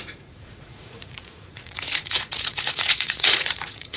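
Foil wrapper of a Bowman Chrome baseball card pack being torn open and crinkled, a dense crackle starting about two seconds in, with one sharp crack as the foil gives, which is the loudest moment.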